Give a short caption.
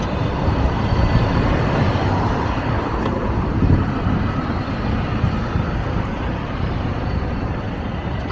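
City street traffic heard from a bicycle: cars and buses passing on a boulevard, with a steady low rumble underneath.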